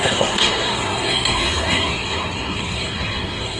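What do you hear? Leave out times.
Serpent Project 4X electric RC touring car on foam tires lapping an asphalt course, its motor whine and tire hiss swelling and fading with each pass. A few sharp knocks cut through.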